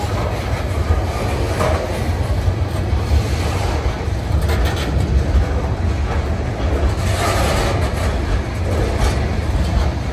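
Freight flatcars carrying open-top waste containers being shoved slowly past: a steady low rumble of rolling wheels with an occasional click of wheels over the rail joints.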